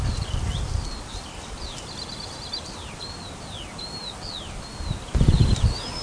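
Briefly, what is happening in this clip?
Small birds chirping outdoors, a steady run of short, high, arching notes.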